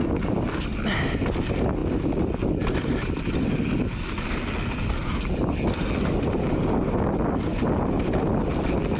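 Mountain bike riding fast down a dirt trail: steady wind noise on the microphone over the rumble of tyres on hardpacked dirt and the rattle of the bike over rough ground.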